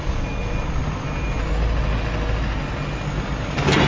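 Refuse collection truck's engine running with a steady low rumble, two short faint beeps, and a loud clatter near the end.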